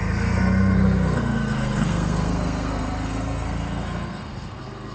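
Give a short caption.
Two stretches of high-pitched, wavering screeches over fast ticking.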